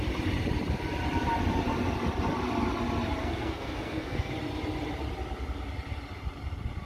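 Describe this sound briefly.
CP Class 2240 electric multiple unit passing close by: wheels rumbling on the rails.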